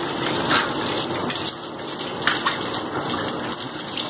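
Kitchen tap water running steadily onto a plastic tea strainer held under the stream, splashing into the sink as the soap is rinsed off.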